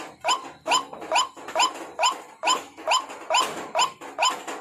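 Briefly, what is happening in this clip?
White-breasted waterhen (ruak-ruak) calling.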